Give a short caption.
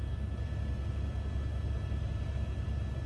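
Steady, loud low engine rumble that does not change, with faint steady higher tones above it.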